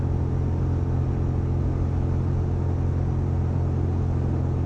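2006 Ducati Monster 620's air-cooled V-twin engine running at a steady cruise on the open road, its note holding even in pitch and level.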